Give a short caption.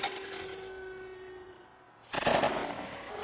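A heavy body landing on frozen lake ice and crashing through into the water with splashing, amid loud sudden bursts of noise and onlookers yelling.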